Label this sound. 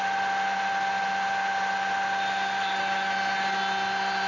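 router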